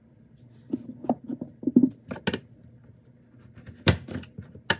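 Kitchen handling at a counter: scattered sharp taps and clacks of a utensil and dishware against a plate. They come in two clusters, about a second in and about four seconds in.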